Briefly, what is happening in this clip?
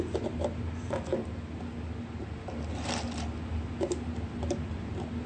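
Plastic toy tea set pieces clicking and clattering as they are handled: toy spoons lifted out of plastic cups and cups and teapot knocked against each other, in many short, separate taps. A steady low hum runs underneath.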